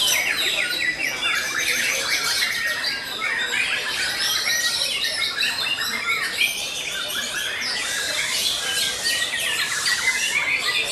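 Several caged songbirds singing loudly at once: a dense, unbroken tangle of fast, varied chirps, trills and squawks.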